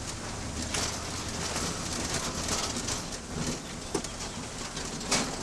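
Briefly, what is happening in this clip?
Car engine and road noise heard from inside the cabin while driving slowly, a steady low drone whose pitch shifts a few times.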